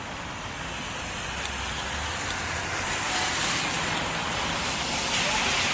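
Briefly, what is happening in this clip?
Outdoor background noise.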